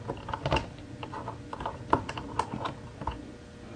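Light, irregular plastic clicks and taps from a Playmobil toy car's wheel being worked off its axle with a small plastic wheel tool. The clicks thin out near the end.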